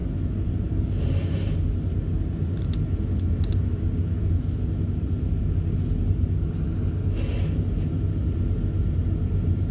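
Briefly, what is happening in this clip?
Steady low engine rumble heard from inside a truck cab, running evenly at a constant level. A few brief soft noises stand out from it here and there.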